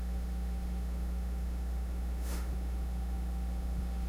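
Steady electrical mains hum: a low drone with a row of fainter steady higher tones above it. A brief soft noise comes about halfway through.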